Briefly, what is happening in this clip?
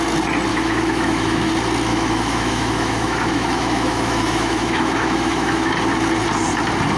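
Caterpillar 312BL excavator's diesel engine running steadily, with a few sharp knocks and scrapes from the bucket working rock and soil.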